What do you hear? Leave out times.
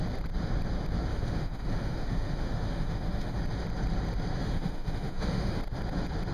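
Steady low rumble of a car driving slowly downhill, road and wind noise heard from inside the cabin.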